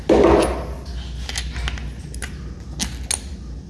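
Loose steel regulator mounting bolts clinking as they are handled by hand: one louder metallic clatter about half a second in, then a few light clicks.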